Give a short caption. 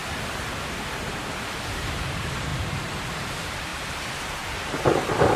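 Thunderstorm with steady rain.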